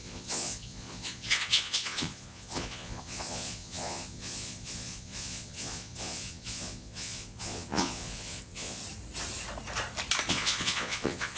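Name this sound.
spray can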